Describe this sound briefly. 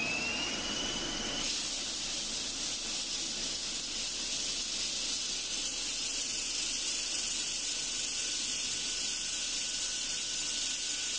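Abrasive belt grinder running with its belt hissing against a spinning steel bottle, as a CNC polishing machine works the bottle's shaped profile.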